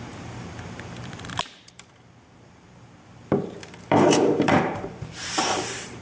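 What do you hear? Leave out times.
Handheld network crimp-cut-strip tool being worked to cut the wires of a Cat5e cable.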